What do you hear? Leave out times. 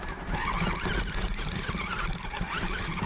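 Traxxas 1/16 Summit RC truck's electric motor whining as it drives through long grass.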